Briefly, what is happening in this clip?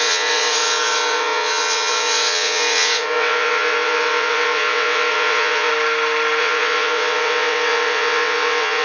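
Electric power tool running on wood: a steady motor hum that holds one pitch throughout.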